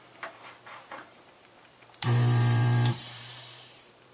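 Electric desoldering tool's vacuum pump buzzing for about a second as it draws molten solder off a capacitor lead on a circuit board, its suction hiss trailing off over the following second. A few light taps and clicks from handling the board come before it.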